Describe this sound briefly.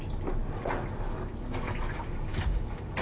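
Clothes being hand-washed in a plastic basin of soapy water: soaked garments are lifted, squeezed and dropped back, with irregular splashes and water pouring back into the tub.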